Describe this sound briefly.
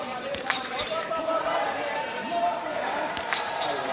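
Biathlon stadium ambience: a distant voice, like a public-address announcer, over crowd noise.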